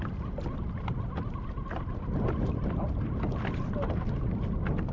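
Wind buffeting the microphone and water slapping against a kayak hull on choppy water, with many scattered small clicks and splashes.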